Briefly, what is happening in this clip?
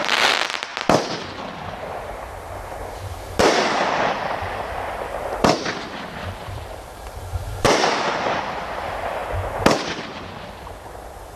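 A 'No Mercy' consumer firework cake from World Class Fireworks firing shot after shot.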